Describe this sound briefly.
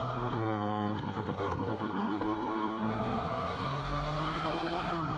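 A Vortex ROK GP 125cc two-stroke kart engine at racing speed, heard from on board the kart. Its pitch climbs to a high rev and falls back several times as the kart accelerates out of corners and lifts off into them.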